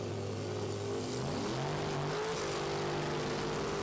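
Drag race car's engine held at high revs during a burnout, its pitch stepping up about one and a half seconds in and then holding steady, over the hiss of spinning tyres.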